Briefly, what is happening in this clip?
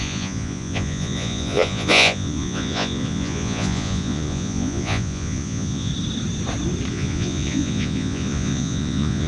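Steady high insect chirping in the background.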